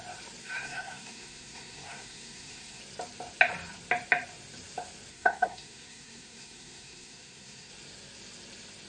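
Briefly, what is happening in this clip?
Chopped green chillies and ginger-garlic paste sizzling in melted butter in a nonstick wok.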